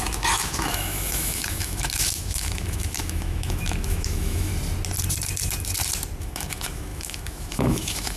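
Foil trading-card booster pack crinkling in the hands and being snipped open across the top with scissors: irregular crackling and rustling throughout, with one dull thump late on.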